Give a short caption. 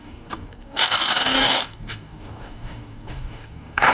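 Cordless impact driver spinning bolts out of a Porsche M96 engine's cam cover in short bursts.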